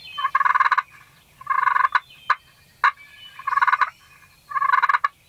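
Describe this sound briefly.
Turkey yelping.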